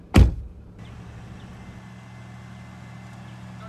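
A Mitsubishi Challenger four-wheel drive's engine running steadily at low revs, with no revving. A single loud, sharp thump comes about half a second in.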